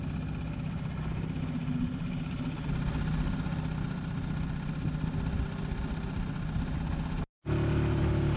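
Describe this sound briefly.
Honda four-stroke outboard motor running steadily as the small boat travels.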